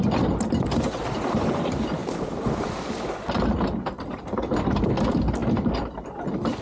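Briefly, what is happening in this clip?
Low rumbling noise, like wind on the microphone, with many irregular clicks and knocks all through.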